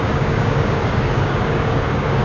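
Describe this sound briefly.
Steady rumble and hiss of a cruise ship under way, its engines and onboard machinery humming with one constant mid-pitched drone.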